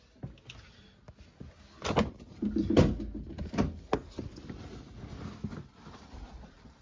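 A door and a plastic storage bin being opened to get at dog kibble: a few sharp knocks and clatters about two to four seconds in, the loudest near three seconds, then lighter handling noise.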